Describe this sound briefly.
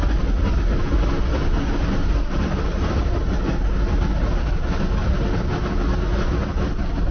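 Bus engine running steadily under road and tyre noise while the bus drives along a highway, its pitch shifting slightly a few times.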